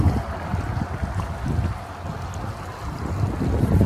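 Wind buffeting the microphone in uneven low gusts, easing off about halfway through and picking up again near the end.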